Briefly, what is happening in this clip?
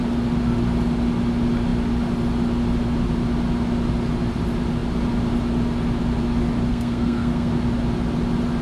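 Steady mechanical hum of a Metrolink commuter train heard from inside a passenger car.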